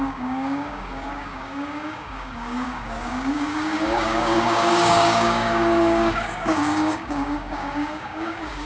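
BMW E36 drift car sliding: the engine runs at high revs, its note rising and falling as the throttle is worked, while the tyres squeal. The tyre noise and engine swell to their loudest near the middle, then ease off.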